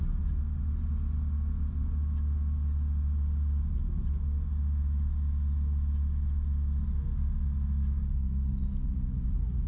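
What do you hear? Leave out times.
Diesel engine of a JAC cargo truck running steadily while driving, a low, even drone.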